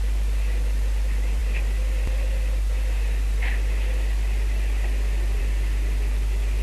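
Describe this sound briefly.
Steady drone of a boat's engine under way, mixed with a loud, even rushing noise of wind and water on the microphone, with a few faint ticks.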